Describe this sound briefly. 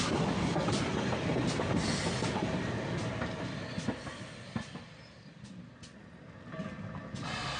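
Austerity 0-6-0ST saddle tank steam locomotive pulling away.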